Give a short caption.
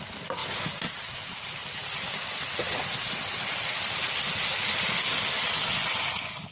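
Chicken and potato curry frying in a large metal pot: a steady sizzle.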